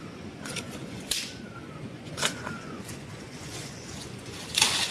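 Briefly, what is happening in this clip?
Footsteps snapping and crunching on dry twigs and pine litter.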